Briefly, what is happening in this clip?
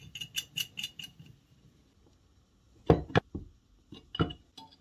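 Steel washers, bolts and small ball bearings clinking and rattling against steel square tubing while a bearing carriage is assembled by hand. Bright metallic clinks and short jangles come in bursts, with brief quiet pauses between them.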